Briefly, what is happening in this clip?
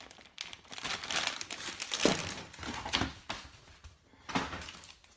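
Plastic packaging crinkling and rustling as it is handled, with a plastic courier mailer being torn open. A few sharp knocks are heard along the way.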